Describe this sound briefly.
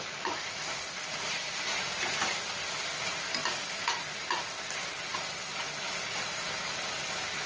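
Chicken pakoras in a thick sauce sizzling in a hot kadai while a spatula stirs and tosses them, with scattered clicks and scrapes of the spatula against the pan.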